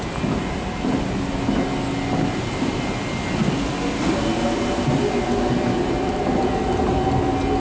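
Steady machinery hum over continuous room noise, with several held tones and no sudden events.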